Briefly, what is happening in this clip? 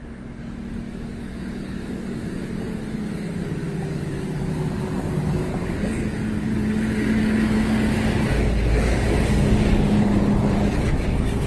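Road traffic: vehicles driving past close by, engine and tyre noise swelling and fading with each pass. The loudest and longest pass.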